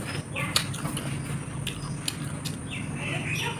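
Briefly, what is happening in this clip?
Close-miked eating sounds: chewing and biting grilled chicken with small wet mouth clicks and lip smacks, and fingers working in the rice on the plate, over a steady low hum.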